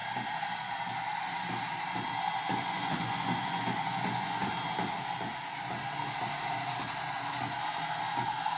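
JetBot robot car's small DC gear motors whining steadily as it drives, with light irregular ticking from its wheels on the wooden floor.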